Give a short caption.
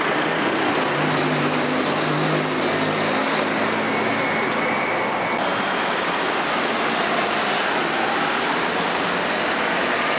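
Steady city traffic at a busy junction: cars, vans and minibuses passing.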